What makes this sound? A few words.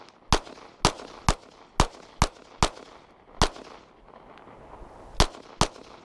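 pistol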